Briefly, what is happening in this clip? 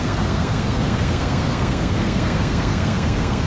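Heavy rain falling in a dense, even hiss.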